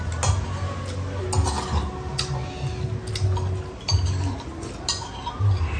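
Metal spoons clinking and scraping against ceramic soup bowls while eating, with a few sharp clinks spread through.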